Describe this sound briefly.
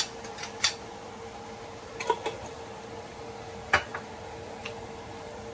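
A metal spoon clinking and scraping against the inside of a glass jar of pickle relish in a few quick clusters.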